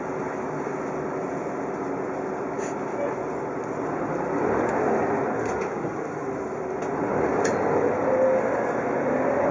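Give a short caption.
Orion V diesel city bus heard from inside the cabin while under way: the engine and drivetrain run steadily over road noise.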